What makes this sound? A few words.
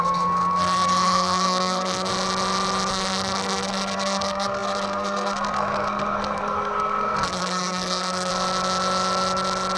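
race car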